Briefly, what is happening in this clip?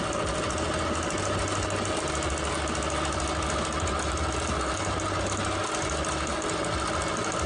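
Bernina Q24 longarm quilting machine stitching continuously while free-motion quilting a feather fill.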